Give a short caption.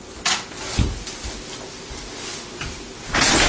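A wooden interior door being handled: a series of irregular knocks and bumps as it is opened and shut.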